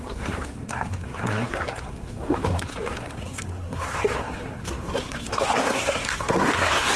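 Hands splashing and sloshing through shallow, muddy floodwater while grabbing for fish, in irregular bursts that grow busier near the end.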